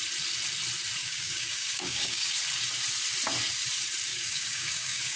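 Flour-coated chicken pieces frying in hot oil in a pan, a steady sizzling hiss. A spoon turns the pieces, with a couple of soft knocks about one and a half and three seconds in.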